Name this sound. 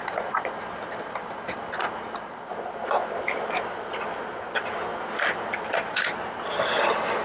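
plastic packaging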